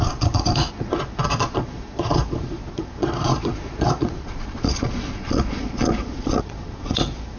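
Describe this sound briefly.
Fabric shears cutting through thick faux sherpa fleece: a string of crisp snips at uneven intervals.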